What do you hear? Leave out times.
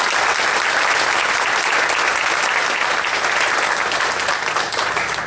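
Audience applauding.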